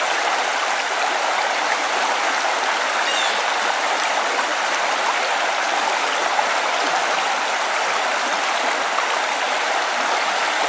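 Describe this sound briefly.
Flowing water of a stream, a steady, even rush with no pauses.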